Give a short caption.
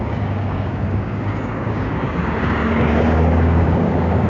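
Road traffic.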